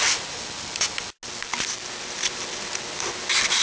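Handling noise: soft rubbing and scraping with a few light clicks, broken by a sudden cut to silence about one and a half seconds in, with a louder rub near the end.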